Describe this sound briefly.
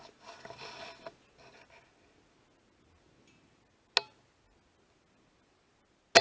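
Rifle shot at a rat.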